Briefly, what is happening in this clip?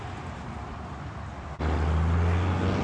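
Diesel semi trucks pulling away under load, their engines running heavily, with short truck-horn toots.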